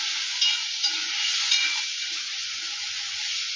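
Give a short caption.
Sliced potatoes frying in oil in a metal kadai, sizzling steadily while being stirred with a metal ladle that scrapes and clicks against the pan now and then.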